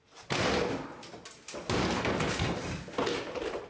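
Wooden kitchen cabinets being smashed out with a heavy tool: three loud crashing hits about a second and a half apart, each followed by splintering and rattling.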